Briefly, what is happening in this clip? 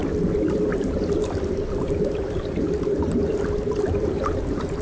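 Aquarium water running and bubbling steadily from tank filtration and aeration, a muffled, low-pitched noise.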